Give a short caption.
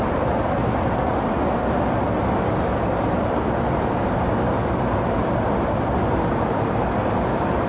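Burning waste container: the fire's steady, unbroken roar with crackle.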